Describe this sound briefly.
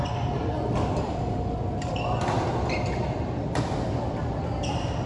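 Badminton rally.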